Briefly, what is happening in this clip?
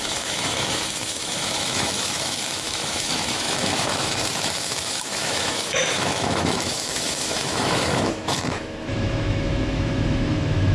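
Stick-welding arc from a 2.5 mm electrode burning on 5 mm steel plate at high amperage: a steady crackling sizzle with a few sharp pops.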